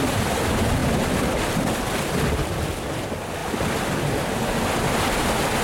This is a bad recording of a magnificent sound that is caused by the tide pushing into an enclosed space under a large rock creating a thunder sound, using a Zoom H4n. Apologies for handling noise/quality hope to return with a better recording sometime as it was a tricky spot!